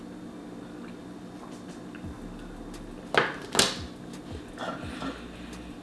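A cinnamon roll being eaten: quiet chewing and mouth sounds over a low steady hum, with two sharp crackly sounds a little past the middle, followed by softer rustling.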